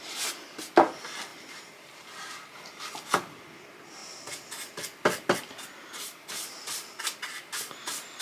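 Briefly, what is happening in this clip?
A bristle paintbrush brushing paint onto a flat wooden cutout, with irregular light taps and knocks as the brush and the board meet the table.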